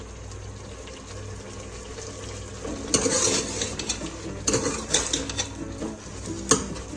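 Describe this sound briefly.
Steel ladle stirring and scraping beef masala in an aluminium pressure-cooker pot, clinking against the metal side, over a low sizzle of the sauce frying.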